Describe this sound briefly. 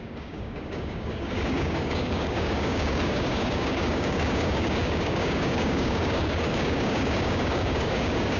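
Elevated metro train running past on a steel viaduct.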